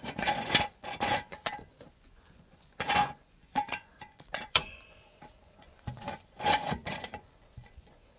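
Steel axle stand being set in place under the car: a series of metallic clanks and clinks with a short ring, in several separate bursts with quiet gaps between.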